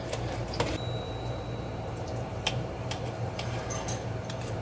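Knife and fork clicking and scraping against a skillet while cutting up pot roast: a few light, scattered clicks, over a steady low hum.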